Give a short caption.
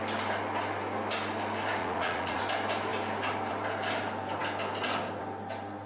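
MonsterMill roller malt mill driven by a 220-volt, 180 RPM electric motor, crushing barley malt: a steady motor hum under a dense, irregular crackle of grain cracking between the rollers.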